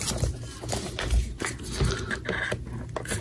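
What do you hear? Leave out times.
Clear plastic shrink-wrap being slit and peeled off a small cardboard box.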